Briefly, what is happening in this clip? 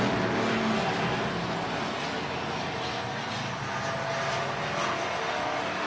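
Engines of IMCA hobby stock race cars running laps on a dirt oval. The sound swells as the cars pass near and fades as they go around the far end.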